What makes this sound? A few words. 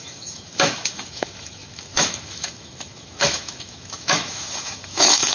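machete chopping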